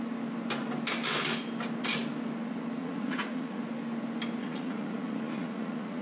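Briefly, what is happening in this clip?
Small steel pieces clinking and knocking against a steel suspension bracket and the steel table as they are handled and set in place. The knocks come scattered, a few of them ringing briefly, over a steady hum.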